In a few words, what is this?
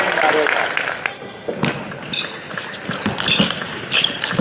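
table tennis ball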